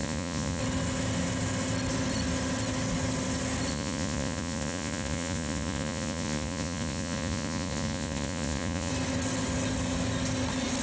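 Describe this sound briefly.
60 W fiber laser engraver running while it marks a painted steel sledgehammer head: a steady machine hum with two constant tones under an even hiss.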